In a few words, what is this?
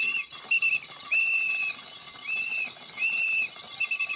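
whistle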